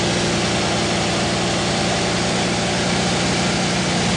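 Air-cooled flat-four engine of a 1970 VW Beetle running steadily during an ignition-timing check.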